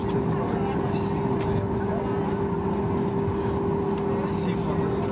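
Cabin noise of a Boeing 737-8200 taxiing at low speed after landing: a steady drone from the idling CFM LEAP-1B engines and cabin air, with a constant hum running through it.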